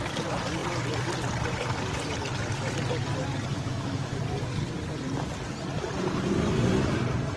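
Motorboat running steadily through floodwater, its motor a constant low hum under the wash of water.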